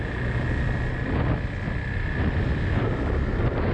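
Wind rushing over a helmet-mounted GoPro's microphone while riding, over the steady running of a KTM RC 390's single-cylinder engine. A faint steady high whine sits in the noise through most of it.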